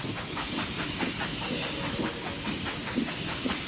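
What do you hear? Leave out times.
Steam-hauled passenger train running at speed, heard from a carriage window: a steady rush and hiss of travel with wheels clattering on the rails.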